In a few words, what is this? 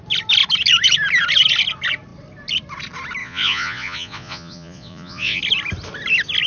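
budgerigar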